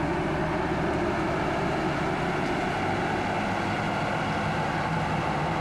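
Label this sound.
combine harvester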